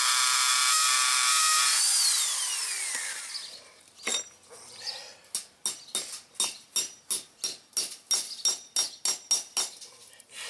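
Power drill boring a 1/8-inch hole into the concrete wall through the metal lath, its whine falling away as it stops about two and a half seconds in. Then a hammer taps a steel nail with a washer into the hole: a run of ringing strikes, about three a second.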